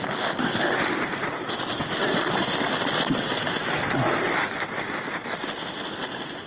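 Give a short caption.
Dry fallen leaves crackling and rustling as something moves through forest leaf litter.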